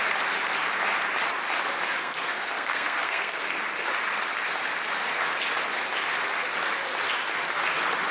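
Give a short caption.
Audience applauding steadily and at length, breaking in just as the last handbell chord stops.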